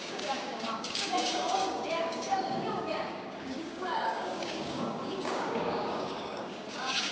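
People talking in a large, echoing hall, with scattered taps and thuds on and off.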